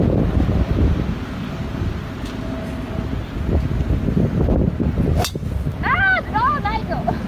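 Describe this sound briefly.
Wind buffeting the microphone.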